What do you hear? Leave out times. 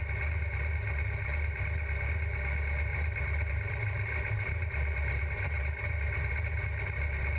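GTO drag race car's engine idling steadily, heard from inside the cockpit, with no revving.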